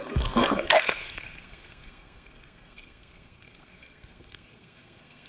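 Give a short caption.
Water sloshing and gurgling around a GoPro held at and just below the surface.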